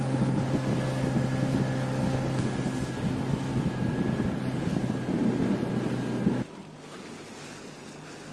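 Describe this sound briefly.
Outboard motor of a rigid inflatable boat running at speed: a steady drone mixed with rushing water and wind noise on the microphone.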